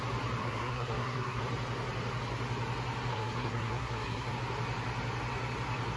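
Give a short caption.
Steady flight-deck noise of a jet in cruise at high altitude: an even rush of airflow and air-conditioning hiss over a constant low hum.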